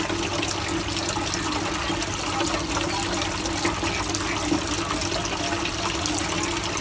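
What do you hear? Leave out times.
Water trickling steadily.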